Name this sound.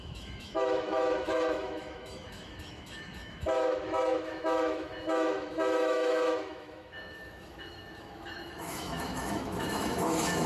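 train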